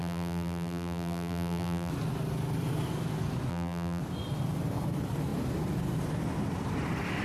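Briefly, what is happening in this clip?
Street traffic, mostly motorbikes and scooters riding past, their engines swelling and fading in a steady urban hum.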